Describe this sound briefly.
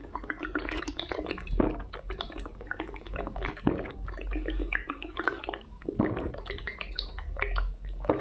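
Close-up wet slurping and sucking of red jelly straight from the glass bird-shaped holders, with irregular mouth smacks and squelches throughout.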